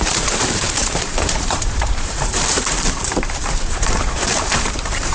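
Footsteps on ice: boots crunching, with the ice cracking underfoot in irregular sharp snaps.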